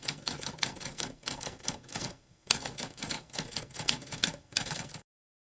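Typewriter keys clacking in quick, irregular strokes, with a short pause about halfway through, stopping abruptly a little after five seconds.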